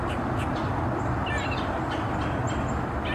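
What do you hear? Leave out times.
Eastern gray squirrel barking.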